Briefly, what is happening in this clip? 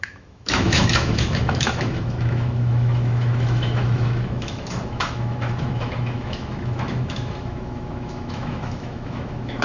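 LiftMaster 3280 half-horsepower garage door opener running to raise the door: a steady motor hum with a clatter of trolley and door rattles.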